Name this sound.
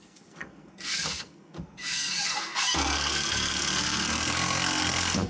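drill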